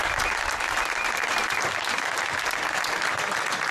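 Crowd applauding, many hands clapping at once.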